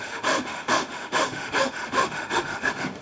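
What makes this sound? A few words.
piercing saw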